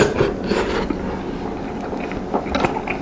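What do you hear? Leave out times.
A person slurping and chewing spicy Korean instant ramen (fire noodles) off chopsticks.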